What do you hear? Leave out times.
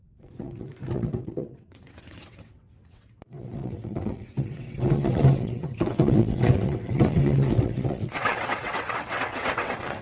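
Water running from a tap into a sink in two long gushes, with short knocks of handling in between.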